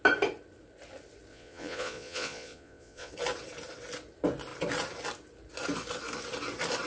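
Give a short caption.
Wooden slotted spatula scraping and mashing a thick butter-and-flour roux in a skillet in irregular strokes, working out the flour lumps.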